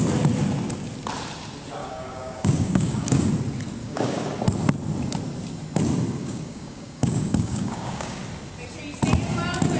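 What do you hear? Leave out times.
Softballs or baseballs bouncing on a hardwood gym floor and smacking into leather fielding gloves during a short-hop fielding drill.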